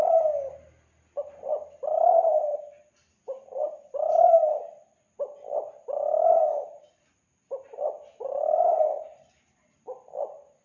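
Kelantan-type spotted dove (tekukur) cooing: the same phrase repeated about every two seconds, two or three short notes followed by one longer drawn-out coo.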